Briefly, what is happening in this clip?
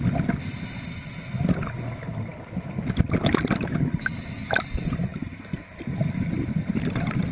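A scuba diver breathing through a regulator.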